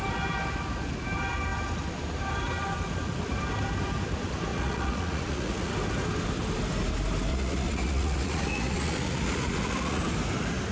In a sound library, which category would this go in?
Soundscapes > Urban